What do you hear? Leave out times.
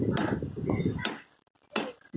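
Long heavy knife chopping red snapper pieces on a wooden log block.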